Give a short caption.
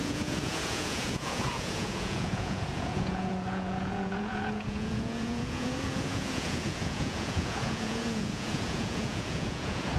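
BMW 1M's twin-turbo inline-six driven hard, its engine note climbing in several long rising revs and dropping back each time as the car accelerates and lifts off between cones. Under it runs a steady rush of wind and tyre noise.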